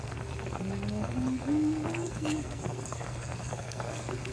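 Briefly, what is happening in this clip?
Coconut milk simmering with tilapia in a wok over a wood fire, bubbling and popping steadily.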